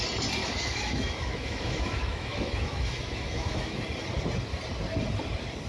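Indian Railways passenger coach rolling slowly through a station, heard from aboard: a steady low rumble with irregular wheel knocks and clatter.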